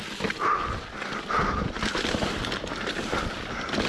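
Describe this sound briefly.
Kona Process 153 full-suspension mountain bike descending rocky singletrack: tyres grinding over dirt and stones, with frequent sharp knocks and rattles from the bike over the rocks. Wind rumbles on the microphone underneath.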